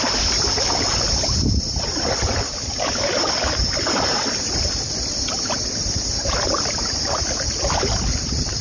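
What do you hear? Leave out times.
Snails being sucked and slurped out of their shells and chewed, in short irregular bursts, with a brief hum of enjoyment early on, over a steady high hiss.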